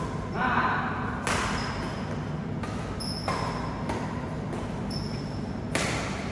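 Badminton rally: rackets striking a shuttlecock back and forth, a string of sharp hits about a second apart, several followed by a brief high ring.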